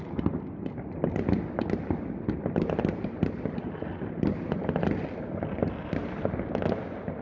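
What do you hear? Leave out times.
Many fireworks going off at once across the area: a dense, continuous run of overlapping bangs and crackles with no pause.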